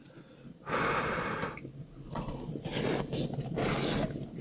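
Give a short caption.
A person eating close to the microphone.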